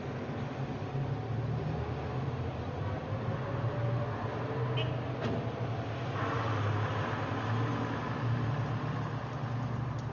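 Car engine and road noise, steady, as heard from inside a moving car. It begins suddenly.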